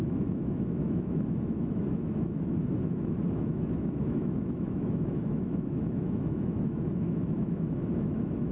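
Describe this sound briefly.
Steady low rumble inside the cabin of an Airbus A330-343 moving on the ground, its Rolls-Royce Trent 700 engines running with the airframe and cabin air noise, even in level and not rising.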